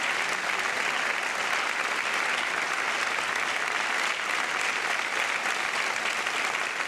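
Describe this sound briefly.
A large theatre audience applauding, many hands clapping in a dense, steady ovation.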